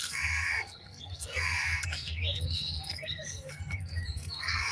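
Small birds chirping, a few short falling chirps, over soft rustling and squelching from hands mixing rice on banana leaves.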